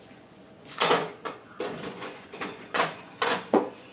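A kitchen door being opened and shut while things are handled, likely a refrigerator door as a milk jug is fetched: five or six sharp knocks and clunks, with quieter moments between them.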